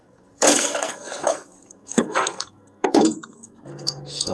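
Metal hand tools and parts clinking and knocking, with a short rasping scrape about half a second in and several separate sharp clanks after it, the loudest about three seconds in.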